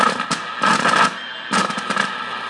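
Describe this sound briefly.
Loud static and crackle from a 1948 Montgomery Ward Airline TV's speaker, swelling and dropping in irregular bursts as a front control knob is turned, over a steady tone. The heavy static is put down to faulty control knobs.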